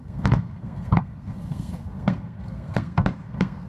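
Aerial fireworks shells bursting overhead: about ten sharp booms at irregular intervals, several coming close together in the second half.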